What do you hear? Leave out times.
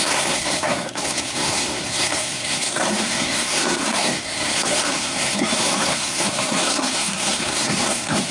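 Thin plastic bag crinkling and rustling as a hand scrunches and wraps it around a bundle of plastic balls, with irregular sharp crackles throughout.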